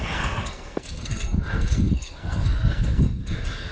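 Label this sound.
climbing gear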